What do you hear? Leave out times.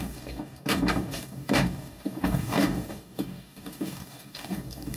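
Wooden turning stick stirring and folding thick banku dough in an aluminium pot: irregular thuds and scrapes.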